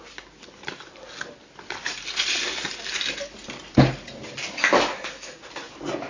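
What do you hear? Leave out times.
Hands handling a small plastic toy and its paper leaflet on a table.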